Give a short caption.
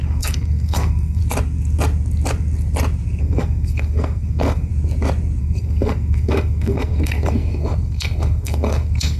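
Close-miked chewing and crunching of fried shrimp and raw vegetables, with many sharp crunches and mouth clicks scattered throughout, over a steady low hum.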